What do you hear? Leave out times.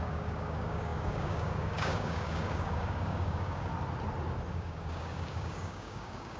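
Steady rush of a high, fast-flowing river.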